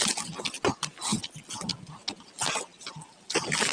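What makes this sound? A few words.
footsteps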